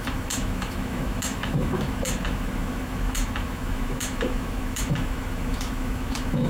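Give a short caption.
A dozen or so faint, irregular clicks of TV remote-control buttons being pressed to scroll and move the cursor, over near-silent room tone.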